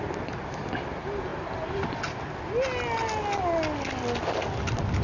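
A young child's voice making one long sliding sound about two and a half seconds in: a quick rise, then a slow fall in pitch. Alongside it come scattered crunching clicks of footsteps on wood-chip mulch.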